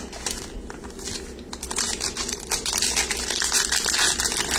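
Foil wrapper of a 2021 Bowman baseball card pack crinkling as it is handled, then torn open by hand. The crackling gets louder and busier about two seconds in.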